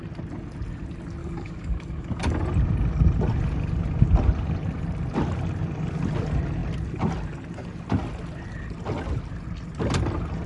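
Water sloshing against a small fishing boat's hull with low wind rumble on the microphone, broken by sharp knocks and clicks about once a second, the loudest about two seconds in and near ten seconds in.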